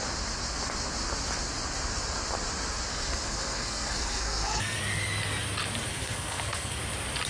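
Outdoor ambience: a steady high hiss that changes abruptly about four and a half seconds in to a different, quieter-topped background with a few sharp clicks and a short chirp.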